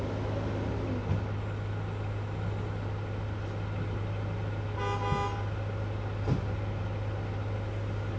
Suffex Green Ln NW, Atlanta, GA, USA - Surprise residential roadwork
This is a snippet from a nearly hour-long recording of a work crew ripping up pavement right outside my apartment. This residential roadwork was done without notifying any of the residents of the apartment complex. Furthermore, some of the neighbors were angry because they didn't get a chance to move their cars before the work started and the dust and gravel was landing on their vehicles. The work started at around 8:00 in the morning and continued well into the PM. In this section of the recording you can hear jackhammers, trucks, car horns, and other sounds associated with roadwork and heavy machinery. Recorded with the Tascam DR-100MKiii and a custom-made wind reduction system.
Georgia, United States of America